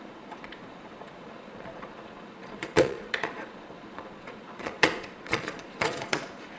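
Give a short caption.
Metal parts of a paracord jig being handled and assembled: irregular clicks, clacks and small rattles as the metal towers are fitted and slid onto the ruled aluminium bar.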